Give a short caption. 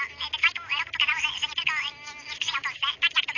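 A high, thin, tinny-sounding voice talking almost without pause, with hardly any low tones, like speech heard down a telephone line.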